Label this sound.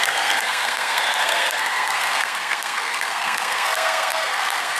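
crowd applause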